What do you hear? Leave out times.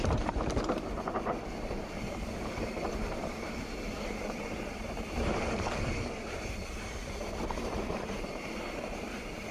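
Mountain bike riding fast down a dirt trail: wind buffeting the microphone over the sound of tyres on loose dirt, with frequent knocks and clatter from the bike as it hits bumps.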